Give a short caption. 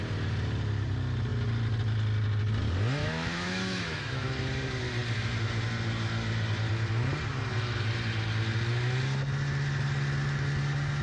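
2004 Polaris RMK 800 snowmobile's two-stroke twin engine running hard through snow, its pitch rising and falling with the throttle.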